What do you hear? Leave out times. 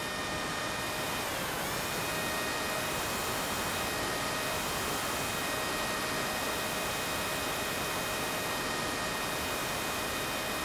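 FPV model aircraft's motor and propeller running steadily in flight, heard through the onboard camera: a steady whine over rushing air.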